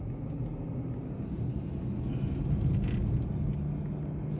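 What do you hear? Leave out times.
Road and engine noise heard inside a moving car's cabin.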